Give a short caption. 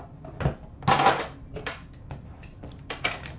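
Shrink-wrap being cut and stripped off a metal Upper Deck The Cup hockey card tin: plastic crinkling and tearing with many irregular sharp clicks and knocks as the tin is handled and its lid opened.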